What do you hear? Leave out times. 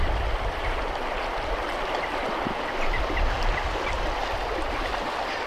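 A shallow river running low, its water rippling and rushing steadily over exposed rocks.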